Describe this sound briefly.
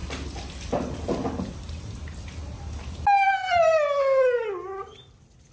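Afghan hound howling during a bath.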